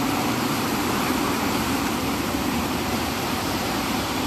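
Fast, muddy floodwater rushing along a river channel: a steady, unbroken roar of water.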